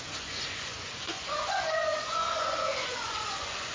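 A rooster crowing once, a long call of nearly two seconds starting about one and a half seconds in. Underneath is the steady sizzle of food frying in a wok, with a metal spatula clicking against the pan.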